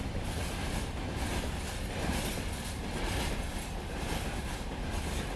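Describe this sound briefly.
A freight train's open gondola wagons rolling past at close range, their wheels clattering steadily over the rail joints.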